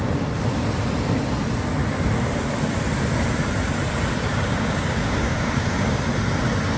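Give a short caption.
The Falls of Moness waterfall rushing as a steady, even roar of falling water.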